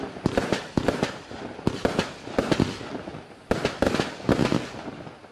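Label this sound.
firework cake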